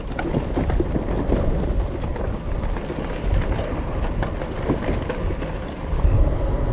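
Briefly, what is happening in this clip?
Riding noise of a gravel bike heard from a handlebar-mounted camera.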